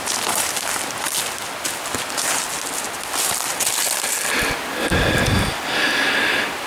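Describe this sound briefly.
Footsteps on dry leaf litter and twigs, an irregular run of short crackling steps.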